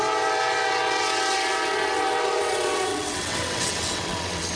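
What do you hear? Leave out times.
Norfolk Southern freight train led by two GE Dash 9-44CW diesel locomotives: the lead unit's horn sounds in several blasts.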